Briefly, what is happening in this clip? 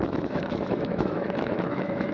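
A bike in motion at a steady speed: a constant hum that holds one pitch the whole time, with a few sharp clicks or knocks scattered through it.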